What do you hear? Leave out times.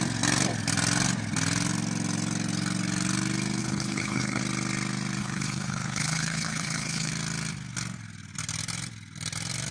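Toro Twister utility vehicle's engine running and revving up and down as it slides around on snow.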